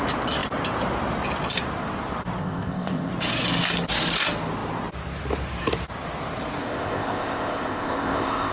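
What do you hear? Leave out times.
Light metallic clinks and knocks from handling a bare aluminium Honda PCX crankcase and its steel cylinder studs, including a caliper set across the bore, over a steady background noise.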